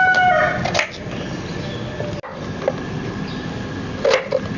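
A rooster's crow trails off within the first second. Then a knife knocks a few times on a wooden cutting board as a round green eggplant is cut, the loudest chop near the end.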